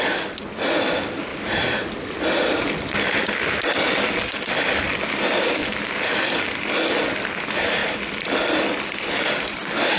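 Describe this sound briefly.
Mountain bike rolling over a dirt trail: a continuous crunch and rattle of tyres and bike that swells and fades unevenly.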